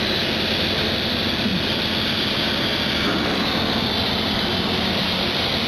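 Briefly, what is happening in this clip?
Loud, steady rushing of flow through a self-cleaning auto strainer and its industrial pipework during the cleaning process, with a faint wavering hum underneath.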